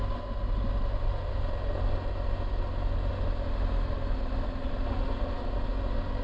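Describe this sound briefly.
BMW R1200GSA's boxer-twin engine running steadily while riding, under a heavy low rumble of wind on the microphone.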